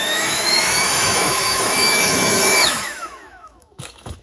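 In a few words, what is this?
power tool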